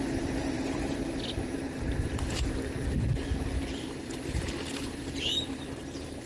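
A steady low engine hum, with a few low thumps about halfway through and brief bird chirps now and then.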